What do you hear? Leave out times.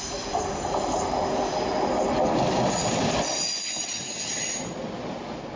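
Three-car Class 170 Turbostar diesel multiple unit braking to a stop.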